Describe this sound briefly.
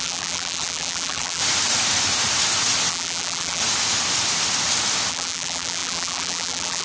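Summer downpour falling steadily on tree leaves, grass and a paved path, with a few sharper drop hits now and then.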